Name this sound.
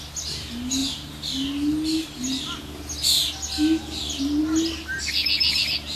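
birds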